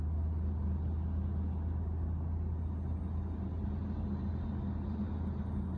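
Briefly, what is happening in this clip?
Steady low rumble of road and wind noise inside a car at about 40 mph.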